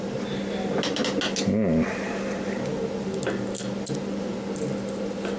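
A metal pick tapping and scraping on a stereo receiver's sheet-metal chassis: a quick run of light clicks about half a second in and two more a little before halfway, with a short hum of a man's voice about one and a half seconds in. A steady low hum sits underneath.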